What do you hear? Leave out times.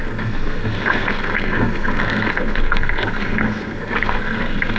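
Water rushing and splashing along the hull of a Nelo Vanquish sprint racing kayak moving at race pace, with the splash of the paddle blades on each stroke, heard close up from the stern deck.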